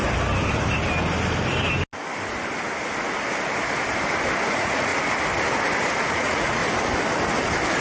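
Rushing floodwater: a steady noisy wash of fast-flowing muddy water. It breaks off for a moment about two seconds in, then carries on with more hiss.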